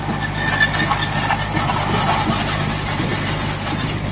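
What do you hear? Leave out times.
Vintage cast-iron bandsaw, belt-driven by a portable steam engine, running with a steady low hum.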